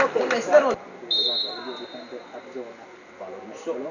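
Voices for about a second, then a referee's whistle sounds once, a single steady high blast of about a second, over faint background voices.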